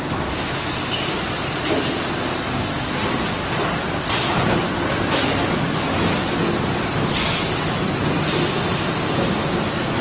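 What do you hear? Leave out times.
JWZ-BM 12D blow molding machine running with a steady mechanical hum and a few sharp clunks.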